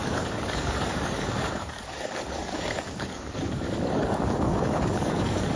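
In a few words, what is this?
skiing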